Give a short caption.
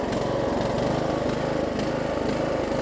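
Craftsman LT1000 riding mower's engine running steadily under way.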